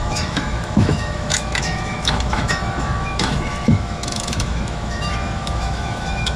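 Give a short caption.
Hand wrench working the centre blade bolt of a Honda HRX217 mower: a few sharp metal clicks and knocks.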